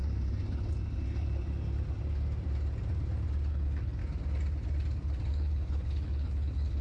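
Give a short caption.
Engine of a tracked rice-hauling machine running steadily as it carries a heavy load of rice sacks, a constant low mechanical drone.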